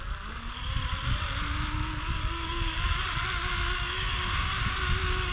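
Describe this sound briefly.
Zip line trolley pulleys running along the steel cable with a wavering whine, over the low rush of wind on the microphone.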